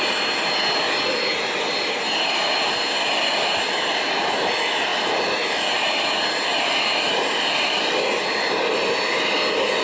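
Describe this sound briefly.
Handheld vacuum cleaner running steadily with a high motor whine, its crevice nozzle held against a cat's coat to suck up loose fur during brushing.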